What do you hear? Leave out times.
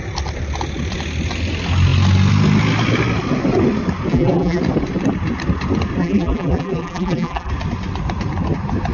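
Hooves of a pair of Friesian horses trotting on asphalt, a steady, fast clip-clop.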